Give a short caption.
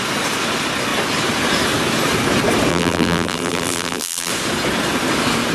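Freight train of tank cars rolling past.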